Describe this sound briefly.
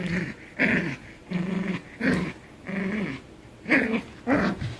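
Eight-week-old puppy play-growling during tug-of-war with a plush toy.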